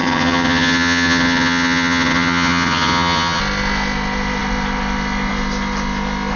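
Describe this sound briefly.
Capsule coffee machine's pump buzzing steadily.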